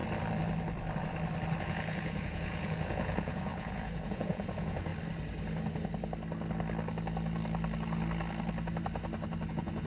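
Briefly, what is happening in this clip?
Swedish Air Force Hkp 3 (Agusta-Bell 204) helicopter hovering and flying low, its two-bladed main rotor beating steadily over a continuous engine hum.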